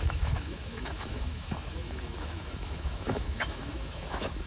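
Insects chirring steadily at a high pitch, with irregular footsteps on the trail, a few light steps a second.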